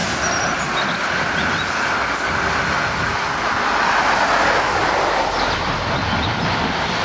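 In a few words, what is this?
diesel locomotive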